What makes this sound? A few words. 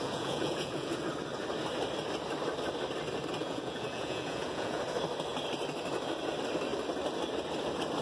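freight train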